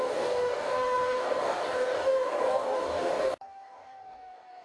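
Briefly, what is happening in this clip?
Loud, steady road and wind noise inside a moving car at highway speed.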